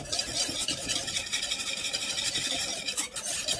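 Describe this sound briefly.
Wire whisk beating rapidly against the sides and bottom of an enamel saucepan, stirring a thickening vanilla custard on the heat so it doesn't stick.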